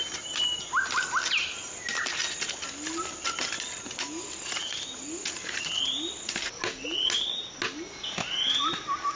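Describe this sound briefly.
Rural woodland ambience.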